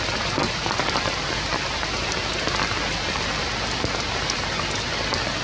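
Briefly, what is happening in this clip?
Steady rain falling on forest leaves, with many separate drops tapping sharply close by.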